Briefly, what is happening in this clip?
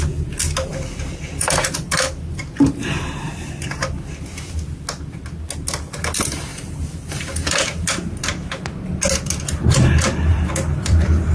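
Hand ratchet tool clicking as it turns the bolts that hold the LPG injector rail to its bracket. The clicks come in scattered runs.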